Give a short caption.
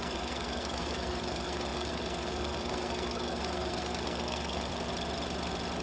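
Film projector running steadily: an unchanging mechanical whirr and clatter.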